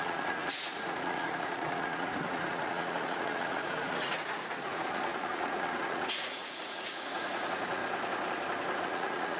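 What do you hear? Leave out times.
1985 White front-loader garbage truck working a dumpster: the engine runs steadily with a high hydraulic whine as the arms bring the emptied container down, with repeated metallic clanks and bangs from the dumpster and forks. A short air hiss comes late on.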